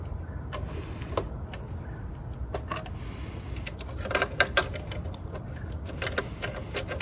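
Electrical wires being pushed and pulled through a knockout in a plastic enclosure by hand: scattered light clicks and rustles, busiest about halfway through and again near the end, over a low steady rumble.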